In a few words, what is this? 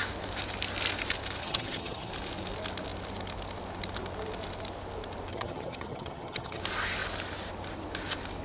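campfire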